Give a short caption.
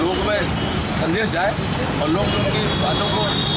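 Indistinct voices talking over a steady background rumble.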